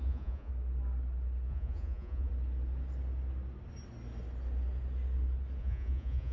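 Steady low rumble of a Venetian vaporetto water bus under way: its diesel engine running and the water along the hull, easing off briefly about three and a half seconds in.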